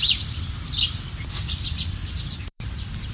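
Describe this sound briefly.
Rural field ambience.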